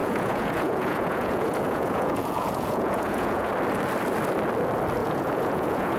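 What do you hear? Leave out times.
Mountain bike riding fast over a dirt forest trail: a steady rush of wind on the microphone mixed with knobby-tyre rumble and rattle from the bike over the rough ground.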